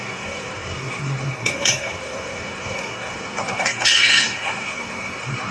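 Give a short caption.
Metal fork and spoon clinking against ceramic plates during a meal.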